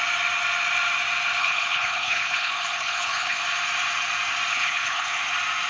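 Sound-equipped OO gauge model of a British Rail Class 28 Co-Bo diesel locomotive running slowly, its Zimo 645R sound decoder playing the Crossley two-stroke diesel engine sound through the model's small speaker. The sound is steady, thin and tinny, with little bass.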